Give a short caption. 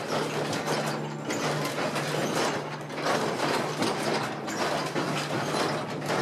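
Church bells rung by hand, heard from inside the belfry: several bronze bells swinging and clanging at close range, their strikes running together into a loud, dense clatter.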